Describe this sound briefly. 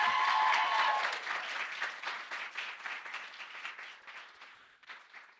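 Small audience clapping.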